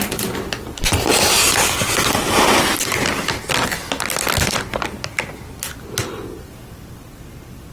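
Clear plastic toy packaging crinkling as it is handled: irregular sharp crackles with a denser stretch in the middle, stopping about two-thirds of the way through.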